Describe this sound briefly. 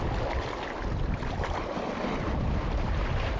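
Wind buffeting the microphone in a gusty low rumble, over the wash of small sea waves against shoreline rocks.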